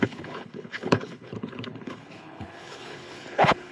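Clicks and knocks of handling, then the van's newly installed exhaust fan switched on: its faint motor hum comes in about two seconds in, rises a little as it spins up and holds steady. A single sharp knock near the end.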